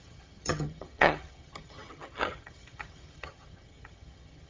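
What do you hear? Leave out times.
Small hard plastic clicks and taps from model parts and tools being handled and set down on a workbench.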